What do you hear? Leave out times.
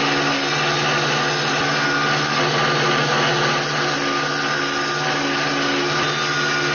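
Wood lathe running with a steady motor hum while a hand-held turning tool cuts into the inside of the spinning wooden piece, making a continuous scraping hiss.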